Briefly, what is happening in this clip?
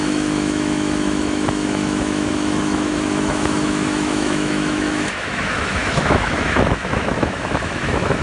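Two-stroke Yezdi motorcycle engine running at a steady pitch, cruising at constant speed.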